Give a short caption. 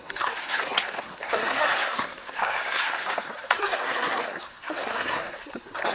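A person wading through a shallow, stony river.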